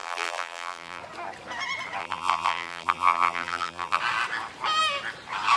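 A flock of flamingos honking, many goose-like calls overlapping, starting about half a second in and running on as a dense chorus.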